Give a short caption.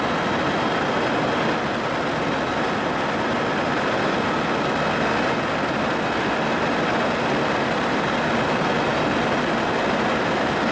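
Tour helicopter in steady cruising flight: its turbine engine and rotor make a loud, unbroken noise with a thin steady whine on top.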